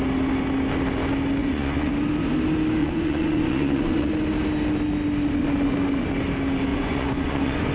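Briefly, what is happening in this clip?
2009 Yamaha Vector snowmobile's four-stroke three-cylinder engine running along at trail speed.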